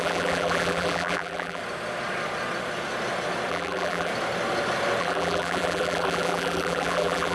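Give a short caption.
Ford F-750 truck engine running steadily with the PTO engaged, powering the hydraulics of the Lift-All bucket boom as the boom is moved.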